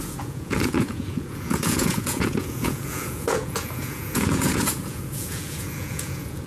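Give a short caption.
Plastic containers and lids being handled and set down on carpet: irregular sharp clicks and knocks, some in quick clusters.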